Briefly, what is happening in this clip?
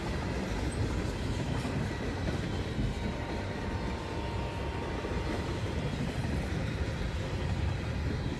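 Lake State Railway freight train cars rolling past a grade crossing: a steady low rumble with the clatter of wheels on the rails.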